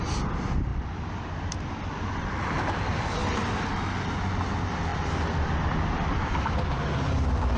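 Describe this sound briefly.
KTM 390 Duke single-cylinder engine exhausting through a LeoVince slip-on silencer. It runs unevenly.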